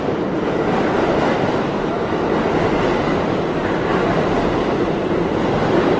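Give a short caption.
New York City subway train running on nearby tracks: a loud, steady rumble and rattle of rolling stock.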